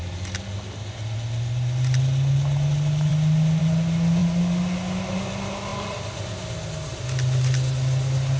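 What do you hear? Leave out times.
Diesel locomotive engines on an approaching train, growing louder.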